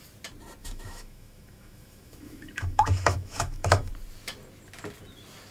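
A small paintbrush working thick acrylic paint: faint taps and scrapes at first, then a louder cluster of clicks and knocks about three seconds in, with a few dull bumps against the table.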